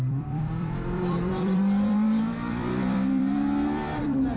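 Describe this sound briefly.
Honda Civic 1.6 rally car's four-cylinder engine heard from inside the cabin, accelerating hard.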